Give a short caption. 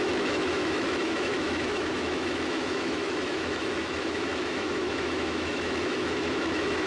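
Space Shuttle solid rocket booster firing during ascent, picked up by a microphone on the booster itself.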